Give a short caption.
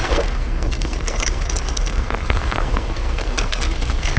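Light, irregular clicks and rustles of handling a fishing rod, line and a freshly caught small fish on a dry grass bank.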